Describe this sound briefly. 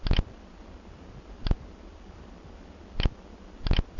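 Computer mouse button clicking.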